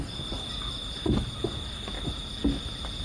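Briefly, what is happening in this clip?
Crickets trilling at a high, even pitch in long unbroken stretches with short pauses. Over it come irregular knocks and rustling from a person moving about on a woven sleeping mat and rolling it up.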